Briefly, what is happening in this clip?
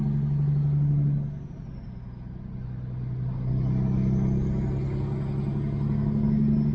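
Kenworth W900 semi truck's straight-piped diesel engine pulling a heavy load up through the gears: three long pulls, each ending in a drop in revs at a shift, with a turbo whistle rising and falling over each.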